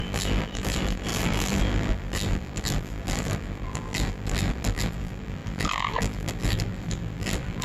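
Hand vegetable peeler scraping a potato in short strokes, a run of irregular faint clicks and scrapes. About six seconds in, the rose-ringed parakeet gives one short rising squawk.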